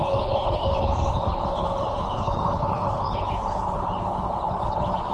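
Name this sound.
birds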